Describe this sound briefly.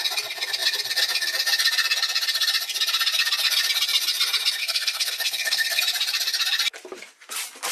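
Rust being abraded off an old steel wrench, a continuous rubbing and rasping of abrasive on metal.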